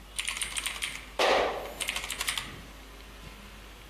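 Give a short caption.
Typing on a computer keyboard.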